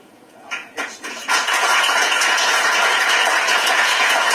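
Audience applause: a few claps about a second in, then loud, steady clapping from many hands.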